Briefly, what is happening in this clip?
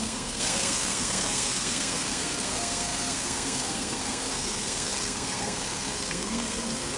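Food frying and sizzling on a hot steel teppan griddle, egg and okonomiyaki among it.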